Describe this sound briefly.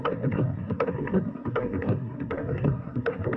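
Water-drop kadi making machine, a mechanical wire-forming machine, running continuously: a fast, steady clatter of repeated forming strokes over a steady hum.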